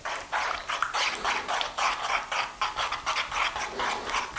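Wooden spoon stirring thick sunflower-tahini mayonnaise in a bowl, working in a last splash of vinegar and water: a steady run of soft stirring strokes, about three or four a second.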